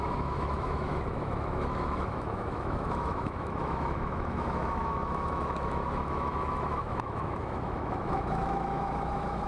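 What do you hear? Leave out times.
Go-kart's small engine running hard under the driver, its whine rising and falling in pitch as the throttle is worked, over a heavy low rumble.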